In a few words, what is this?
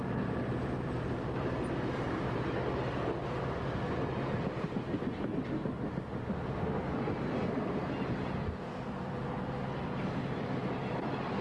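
passenger train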